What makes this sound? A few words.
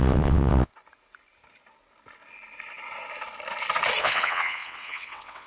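mountain bike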